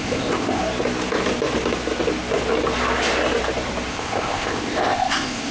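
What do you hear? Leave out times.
Clear plastic figure packaging being handled and slid out of its cardboard box: irregular plastic clicks, taps and crinkles.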